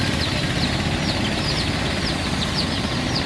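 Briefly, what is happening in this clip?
A large flock of young chicks peeping continuously, many high cheeps overlapping into a dense chorus.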